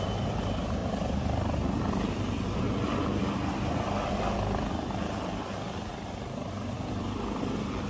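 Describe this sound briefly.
Helicopter's rotor and turbine running steadily as it comes in low and sets down on a superyacht's bow helipad.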